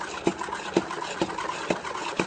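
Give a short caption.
Korean-style spin mop being spun in its bucket's spinner basket.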